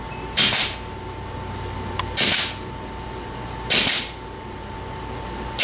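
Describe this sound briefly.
Grease gun pumping grease into a Polaris RZR front wheel bearing through a bearing greasing tool.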